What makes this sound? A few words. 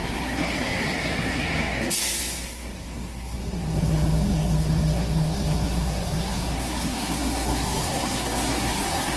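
diesel train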